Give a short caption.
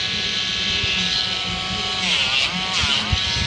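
Rotary nail grinder with a sanding drum running with a steady high whine. Its pitch dips and recovers again and again as the drum is pressed to a dog's toenails and lifted off.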